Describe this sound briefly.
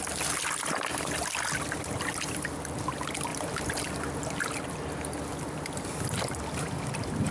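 Handling noise of magnet-fishing finds: irregular scrapes, knocks and rustles as rusty scrap metal and the magnet's rope are handled close to the microphone.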